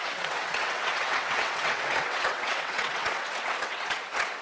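Audience applauding: many hands clapping at once, steady.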